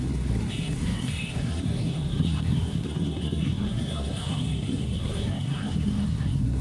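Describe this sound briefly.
Several motorcycle engines running in slow, crowded street traffic, their revs rising and falling a few times. Horns sound several times over the engine noise.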